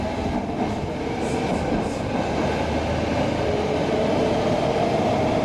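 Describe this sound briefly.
Stockholm Metro C6 subway car running between stations, heard from inside the car.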